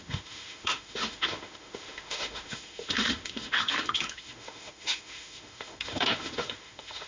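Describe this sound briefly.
Bamboo poles knocking and clattering against each other and against a wooden straightening block, with short rubbing sounds, as a pole is bent straight through the block. The knocks come irregularly.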